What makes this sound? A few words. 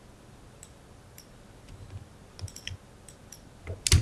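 computer mouse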